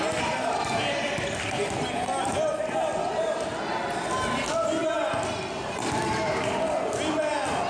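A basketball bouncing on a hardwood gym floor as it is dribbled, the bounces echoing in a large gym, with a louder knock about four and a half seconds in.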